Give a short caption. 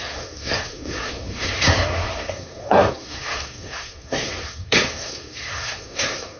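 A spoon stirring a thick vermicelli, vegetable and béchamel mixture in a ceramic bowl: soft, irregular scrapes and knocks.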